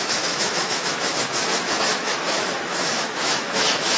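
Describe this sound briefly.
Paintbrush scrubbing back and forth across a canvas in quick strokes as it blends wet paint.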